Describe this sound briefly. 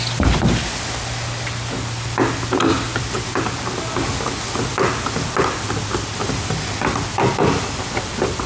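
Irregular clicks and knocks as a folding tonneau cover's rear panel is handled and the windseal rail's bolts are tightened with a screwdriver.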